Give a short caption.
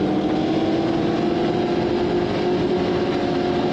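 Sport bike engine under way.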